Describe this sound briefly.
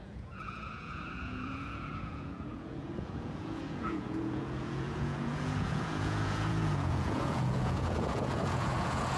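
Street-legal drag cars accelerating down the drag strip, their engines revving up in steps through the gear changes.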